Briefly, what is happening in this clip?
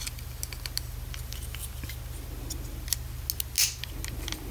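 Plastic joints and parts of a Robot Spirits Atlas Destroyer action figure clicking as it is handled and posed: many small ticks and three sharper clicks.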